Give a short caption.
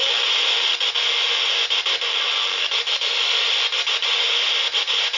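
FM radio module of a homemade spirit box sweeping continuously through the FM band.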